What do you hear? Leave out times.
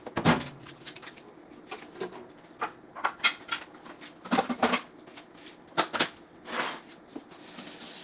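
Dishes and metal kitchenware clinking and knocking as they are handled.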